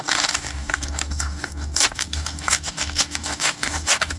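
Small plastic and paper packet being torn and peeled open by hand: irregular crinkling, crackles and tearing, with one louder snap a little over one and a half seconds in.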